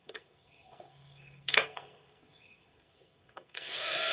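Cordless drill/driver starting up near the end, its motor whining steadily as it drives a self-tapping screw through PVC pipe into a wooden mounting board. A sharp click a little before two seconds in.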